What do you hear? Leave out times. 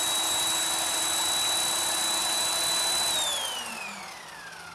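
DCK KPB22C corded electric 3/4-inch impact wrench spinning free with no load, the hammer not engaging: the motor starts suddenly, whines up to a steady high pitch at about 1920 rpm and holds there.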